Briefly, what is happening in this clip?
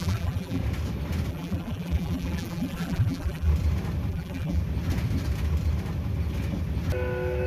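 Train running at speed, a steady low rumble, heard from the cab.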